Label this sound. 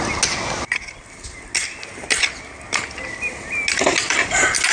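hoe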